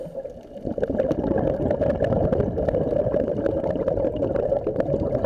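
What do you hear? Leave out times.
Scuba diver breathing through a regulator underwater: a short hiss at each inhale.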